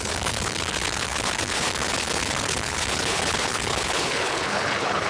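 Dirt late model race cars running at speed on the track, a loud, dense wash of engine noise from several cars. The highest part of the sound eases off near the end as they move away.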